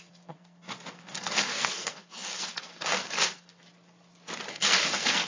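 Gift wrapping paper being torn and crumpled off a large cardboard box, in three loud ripping bursts.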